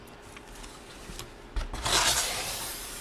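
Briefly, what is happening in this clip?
A cardboard card box being handled and opened: a few small taps and clicks.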